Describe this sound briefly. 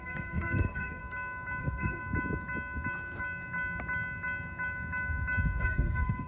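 Railroad grade-crossing warning bell ringing in a rapid, steady repeat of the same chiming tones, over a low, uneven rumble.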